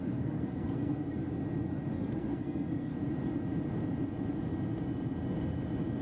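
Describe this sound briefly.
Steady engine and airflow noise heard inside a passenger plane's cabin in flight, low and even, with faint steady whining tones above it.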